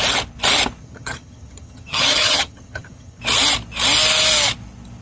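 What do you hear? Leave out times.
Cordless drill backing the screws out of metal drawer pulls on a solid-wood cabinet, run in five short bursts, each spinning up and winding down.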